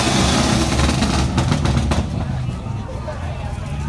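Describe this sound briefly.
Sports car engine idling, blipped up in about four quick revs that rise and fall back, with crowd chatter around it.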